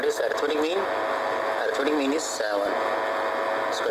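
A person speaking throughout, over a faint steady hum.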